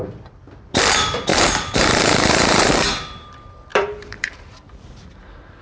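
Pneumatic air ratchet run in three bursts, two short ones then one about a second long, spinning nuts down onto the bolts of a new driveshaft flex disc to snug them before final torquing. A couple of light metallic clinks follow.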